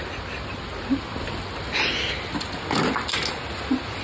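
A few brief swishes and snaps of wet clothing being yanked off a clothesline, one about two seconds in and a sharper pair around three seconds.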